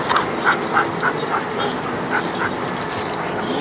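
A dog giving a quick run of short, high whines, several a second, over the first couple of seconds, then quieter.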